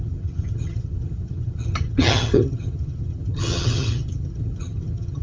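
A woman breathing out heavily twice, sighing, about two and four seconds in, over a steady low hum.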